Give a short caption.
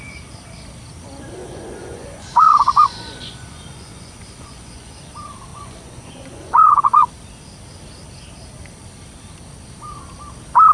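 Zebra dove (perkutut) calling.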